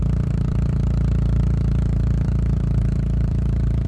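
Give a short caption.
Yamaha SR400 single-cylinder four-stroke running through a slip-on muffler, with the bike cruising at a steady throttle.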